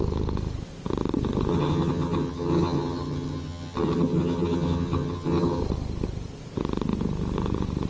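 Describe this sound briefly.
A domestic cat purring steadily.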